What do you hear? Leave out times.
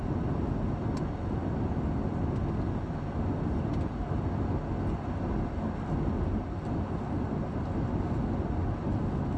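Steady cabin noise of a jet airliner in flight: a deep, even rumble of engines and rushing air, with a few faint steady hums.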